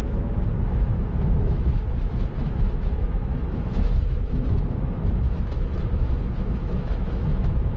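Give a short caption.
Steady low road and tyre rumble inside the cabin of a 2018 Tesla Model 3, an electric car, cruising down a street.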